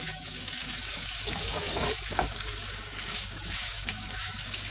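Sausages frying in shallow oil in a nonstick pan: a steady sizzling hiss with small crackles.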